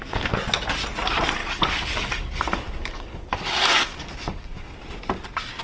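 A Civivi Chevalier pocket knife's factory edge slicing through a sheet of paper, with the paper rustling and crinkling. The cut is clean, a sign of a very sharp edge. One longer hissing slice comes about three and a half seconds in.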